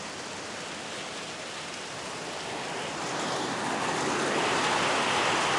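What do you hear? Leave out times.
Heavy downpour of rain and hail.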